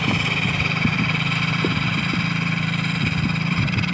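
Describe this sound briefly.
A motorcycle engine idling steadily.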